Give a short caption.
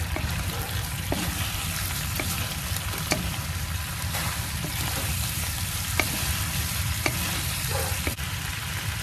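Pork and bamboo shoots sizzling steadily as they stir-fry in a nonstick wok, with scattered light clicks and scrapes of a wooden spatula and chopsticks turning the food against the pan.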